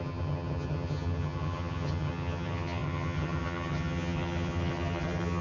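Steady low rumble of outdoor background noise with no distinct events.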